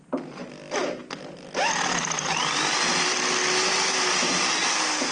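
Electric drill boring out a stripped bolt hole in a dirt bike's engine, to make room for a helicoil thread insert. A short blip comes about a second in. The drill then starts about two seconds in, speeds up and runs steadily as the bit cuts.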